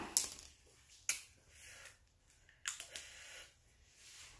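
Three sharp clicks with light rustling between them, from marker pens being handled while colouring a foam squishy.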